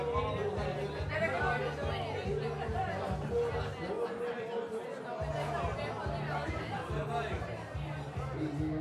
Canada do Porto, São Mateus da Calheta, Portugal - São Mateus
A summer celebration at São Mateus town.
10 August 2019, ~23:00